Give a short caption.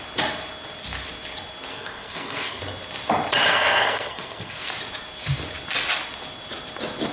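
Witex laminate floor planks being fitted and pressed together by hand: scattered wooden knocks and clicks of the boards' locking joints.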